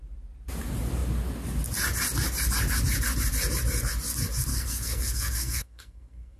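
Brisk back-and-forth rubbing of a small hand-held pad over the flesh side of a leather piece, burnishing it after Tokonole has been applied. It starts about half a second in, turns into fast, even strokes a second later, and stops about five and a half seconds in.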